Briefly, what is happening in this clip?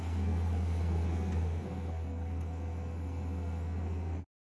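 Kubota SVL90 compact track loader's diesel engine running under load close by.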